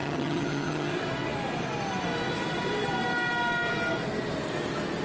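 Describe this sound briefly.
Heavy road traffic of vans, cars and motorcycles running past, with vehicle horns sounding.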